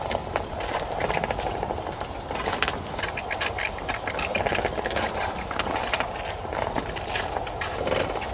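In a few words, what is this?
bat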